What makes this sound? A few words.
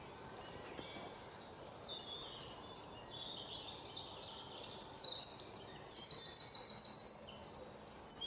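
bird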